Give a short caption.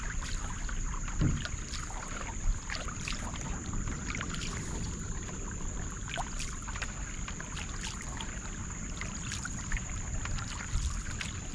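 Paddle strokes beside a Wenonah J-210 marathon racing canoe: repeated small splashes and drips as the blade dips and lifts, with water washing along the hull.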